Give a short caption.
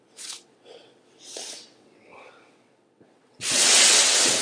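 A man breathing hard while exercising.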